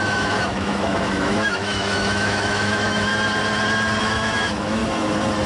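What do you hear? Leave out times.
Tomos 14M moped's small two-stroke engine running steadily under way.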